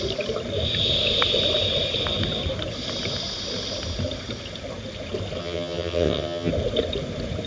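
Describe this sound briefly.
Scuba diver breathing through a regulator underwater.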